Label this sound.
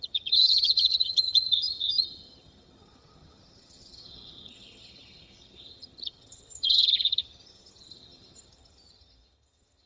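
bird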